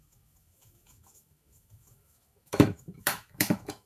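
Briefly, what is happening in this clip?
Close handling noises.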